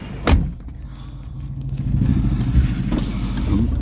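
A sharp knock about half a second in, then a low, steady motor-vehicle rumble that grows louder in the second half.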